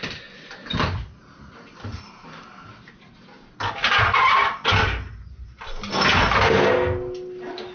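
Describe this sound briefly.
Sheet-metal furnace parts being handled: scattered knocks, clanks and scrapes of the heat exchanger and its collector box.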